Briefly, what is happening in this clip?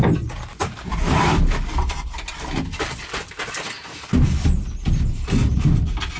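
Irregular wooden knocks and thuds as cedar bench boxes are lifted, set down and fitted onto their frame, with footsteps on gravel.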